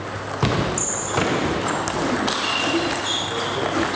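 Table tennis balls clicking and bouncing on tables and bats around a large hall, with a sharper knock about half a second in and background voices.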